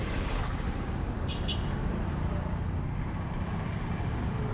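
Street traffic ambience: a steady rumble of motor vehicles on the road, with two short high chirps about one and a half seconds in.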